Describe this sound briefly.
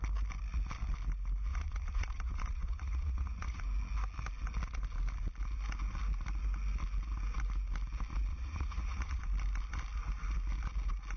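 Mountain bike riding a dirt singletrack: heavy wind rumble on the bike-mounted camera's microphone over continual rattling and clatter from the bike on the rough ground.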